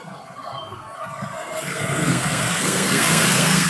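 Steady low hum that grows louder about halfway through and then holds.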